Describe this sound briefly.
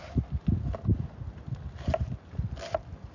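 Kitchen knife cutting an onion on a wooden cutting board.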